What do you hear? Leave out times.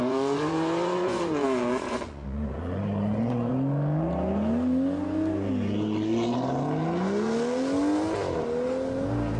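Sports car engines accelerating hard through the gears as several cars pull away one after another, each gear a climbing note that drops at the shift.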